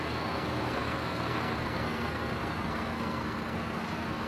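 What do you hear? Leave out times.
A heavy engine running steadily under a broad rush of street noise.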